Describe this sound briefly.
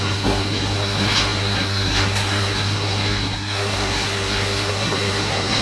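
Forklift loading a generator onto a truck trailer's wooden floor.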